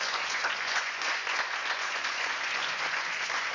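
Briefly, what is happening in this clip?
Audience applauding: many people clapping at once, a dense, steady patter of hand claps that holds at an even level.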